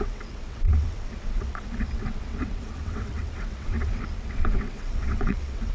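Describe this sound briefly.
Footsteps swishing through dry grass and weeds, heard from a body-worn camera, over a steady low rumble of movement against the microphone.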